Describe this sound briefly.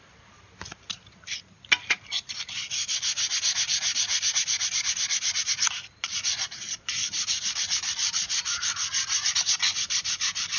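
Hand abrasive scrubbing or sanding on a brass piece.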